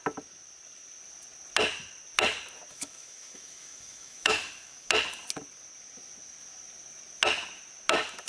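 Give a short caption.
Wooden mallet driving a chisel into a timber beam to cut a mortise.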